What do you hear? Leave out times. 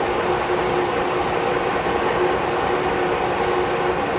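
Engine idling with a steady hum over open-air background noise.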